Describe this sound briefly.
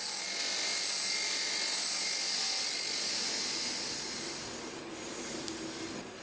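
Bench grinder's wire-brush wheel spinning at speed and scouring a steel tin-snips blade: a steady, hissing scrape over a faint motor hum.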